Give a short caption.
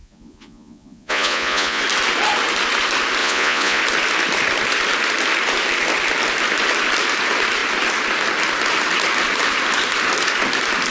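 Audience applauding. A faint start gives way to a short lull.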